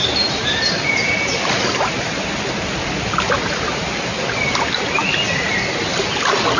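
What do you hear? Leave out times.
River water flowing steadily.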